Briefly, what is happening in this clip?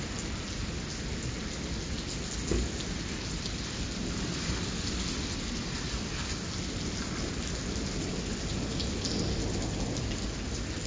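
Heavy rain pouring onto a paved parking lot: a steady, dense hiss of rain with a low rumble underneath.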